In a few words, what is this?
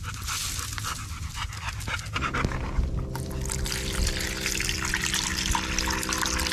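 dog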